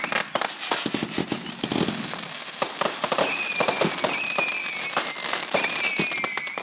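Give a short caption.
Fireworks going off.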